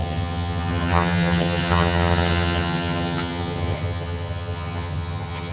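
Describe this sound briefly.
A motor vehicle passing.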